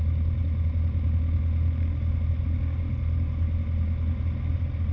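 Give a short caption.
Piston engine and propeller of a single-engine light aircraft running steadily at low power while taxiing.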